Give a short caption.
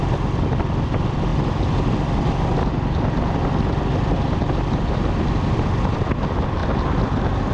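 Royal Enfield Classic's single-cylinder engine and exhaust running steadily at a constant cruising speed, heard from the handlebar, with wind and road noise over it.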